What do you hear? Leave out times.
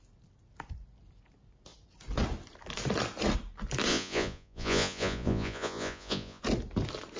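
Green slime being pressed, squeezed and stretched by hand, giving many small crackles and pops.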